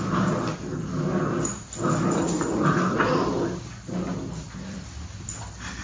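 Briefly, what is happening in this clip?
American bully puppies growling and yelping as they play-fight.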